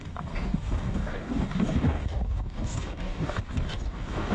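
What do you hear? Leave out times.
Wind buffeting the microphone and water washing against a jet ski's hull while a large wahoo is gaffed and dragged aboard, with a few knocks and splashes from the struggle.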